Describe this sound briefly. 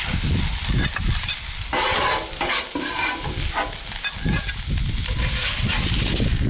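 Pork chops and rice frying on a Blackstone flat-top griddle, with a continuous sizzle.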